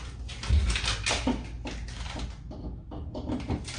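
Handling noise as a clothes dryer's power cord is plugged into the wall outlet: a string of light clicks and knocks, with a dull thump a little under a second in.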